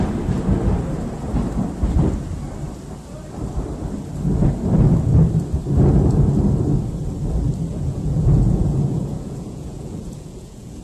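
Thunder rumbling loudly over rain: a long roll that swells several times and fades away near the end.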